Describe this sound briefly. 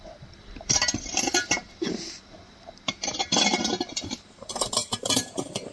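Metal shovel blade scraping and clinking against stony dirt as it digs and scoops, in an irregular run of sharp strokes, some in quick clusters.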